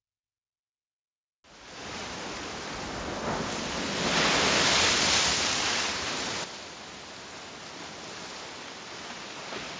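Waves washing onto a shore, starting about one and a half seconds in. The wash swells to a peak, then drops suddenly to a steadier, quieter surf.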